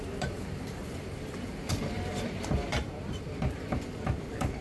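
Chinese cleaver chopping roast duck on a thick wooden chopping block: about seven sharp chops at irregular intervals, coming closer together in the second half.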